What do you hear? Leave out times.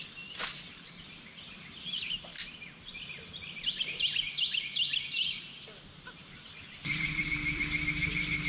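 Animal calls.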